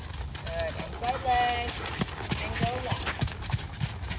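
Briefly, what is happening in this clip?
Hoofbeats of ponies moving at the walk and trot over a sand arena, with voices talking further off.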